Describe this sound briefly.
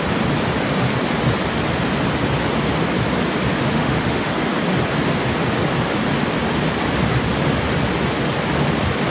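River rapids rushing over rocks: a steady, unbroken roar of white water.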